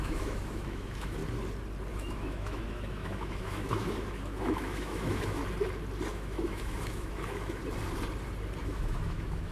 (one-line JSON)
{"title": "Embarkation, Furore guard engine and sound of waves Saint-Nazaire, France - Pier Saint-Nazaire", "date": "2021-02-20 18:20:00", "latitude": "47.27", "longitude": "-2.20", "altitude": "6", "timezone": "Europe/Paris"}